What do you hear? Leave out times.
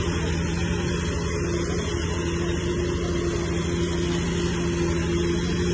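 Bulldozer's diesel engine running steadily at an even pitch.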